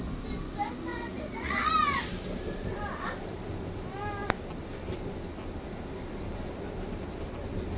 Kreuzberg, Berlin, Deutschland - tube
ride with Berlin tube, 2 stations, from "Kochstraße" southward. "h2 handyrecorder".
Berlin, Germany